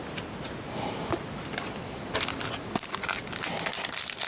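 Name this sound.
card pack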